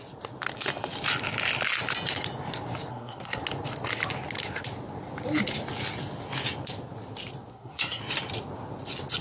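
A chef's knife cutting a wrapped block of butter on a wire grill rack: irregular clicks, crinkles and scrapes of blade, wrapper and rack, over a low steady hum.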